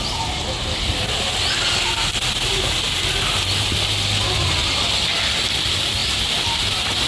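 Lentil fritters deep-frying in hot oil in a wok: a steady sizzling hiss with a few faint crackles, growing louder after about a second.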